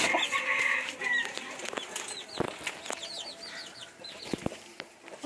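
Chickens clucking in a bamboo coop, with a quick run of short, high, falling peeps in the middle and several sharp knocks and clicks scattered throughout.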